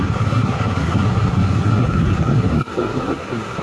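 A vehicle in motion on a road: low engine and road rumble with wind on the microphone and a steady faint whine over it. The rumble drops suddenly about three quarters of the way through.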